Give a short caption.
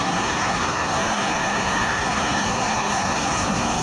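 Freight train of hopper wagons passing close by.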